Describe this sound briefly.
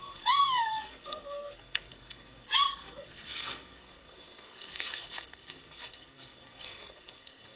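Springer spaniel puppies yelping.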